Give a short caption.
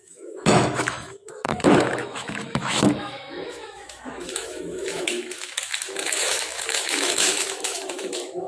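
Plastic packaging of Luwak White Koffie instant-coffee sachets crinkling and rustling as it is handled, with many small clicks and knocks. There are a few brief pauses.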